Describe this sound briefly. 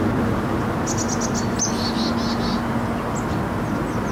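Outdoor ambience.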